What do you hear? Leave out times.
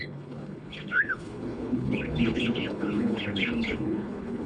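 Budgerigars chirping in scattered short calls.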